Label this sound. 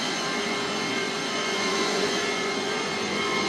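steam cleaner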